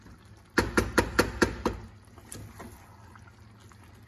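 Wooden spatula stirring and lifting rice and chicken in a granite-coated cooking pot. About a second in it knocks quickly against the pot about six times, each knock ringing briefly, followed by softer stirring noise over a low steady hum.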